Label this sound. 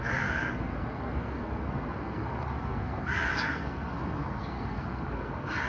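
bird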